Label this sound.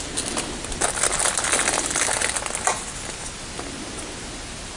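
plastic bag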